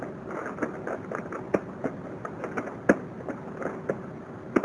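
Computer keyboard keys being typed on: faint, irregular clicks, several a second, with a few sharper key strikes.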